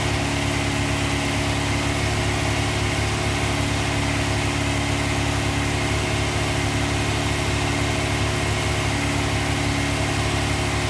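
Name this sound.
car engine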